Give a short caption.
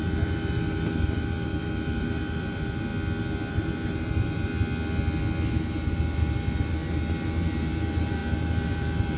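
Cabin noise of a Boeing 737-800 in its climb after takeoff, heard from a seat over the wing: the CFM56-7B turbofan engines give a steady deep rumble with several high, steady whining tones over it.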